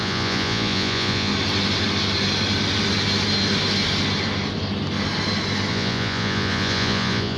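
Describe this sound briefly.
Convection oven fan running.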